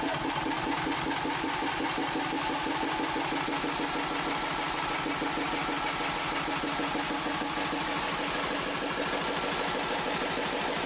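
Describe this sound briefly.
Narrowboat's inboard engine idling with a steady, even chugging beat.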